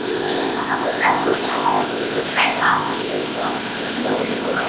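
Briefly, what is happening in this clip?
Restaurant dining-room noise: a steady hubbub of room sound and voices, with a few short spoken phrases, one of them "好吃" ("tasty").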